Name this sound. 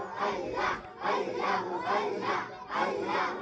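crowd chanting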